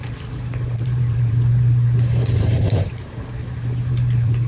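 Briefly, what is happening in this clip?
Protective paper film being peeled off laser-cut acrylic mirror letters, faint scratchy crackles.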